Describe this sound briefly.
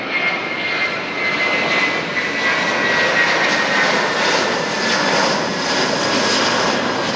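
Boeing 747-400 jet engines passing close by, a loud rush with a whine that falls steadily in pitch.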